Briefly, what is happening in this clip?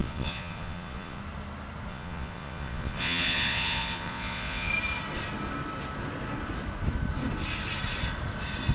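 Bluebird diesel railcar running on curved track.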